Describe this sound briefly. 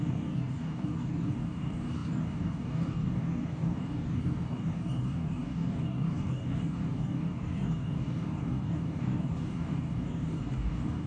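Steady low rumble of background noise, unchanging throughout, with a few faint ticks.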